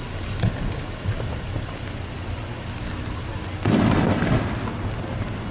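Aerial firework shells bursting: one sharp bang about half a second in, then a louder cluster of rapid crackling reports around three and a half seconds in.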